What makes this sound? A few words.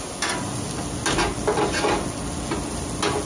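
spatula on griddle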